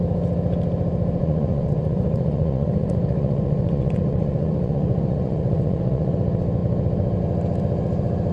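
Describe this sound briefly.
Diesel railcar engine of a JR Hokkaido limited express, heard from inside the passenger car, running hard under power as the train gets under way.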